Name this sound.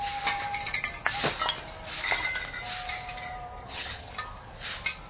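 broom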